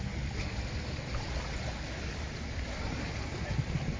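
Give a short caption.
Small sea waves lapping at the shore, with wind buffeting the microphone as a low rumble.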